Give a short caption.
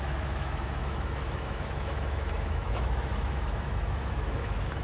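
2008 Buick Lucerne's 4.6-litre Northstar V8 idling steadily, its low rumble swelling and fading as it is heard from around the car.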